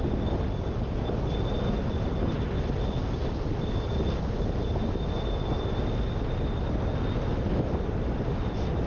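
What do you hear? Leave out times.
Wind rushing over a GoPro HERO10 mounted on the roof of a moving car, with road noise underneath. The rush is loud, steady and heaviest in the low end. A thin, steady high whine runs through it.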